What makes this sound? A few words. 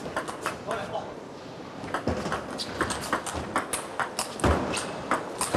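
table tennis ball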